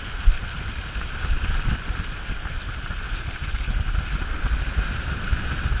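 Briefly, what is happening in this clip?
Wind buffeting the microphone and water rushing past the hull of a WindRider Rave hydrofoil trimaran sailing fast in strong wind, as a steady rushing rumble.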